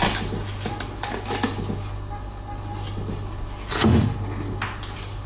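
A knife scraping and clicking against a butter wrapper as butter is cut from it, then one knock about three and a half seconds in as the butter goes into the wok.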